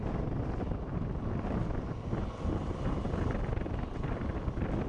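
Steady wind rush on the microphone of a camera mounted on a Kawasaki Versys 650 motorcycle riding along, with the bike's running and road noise underneath.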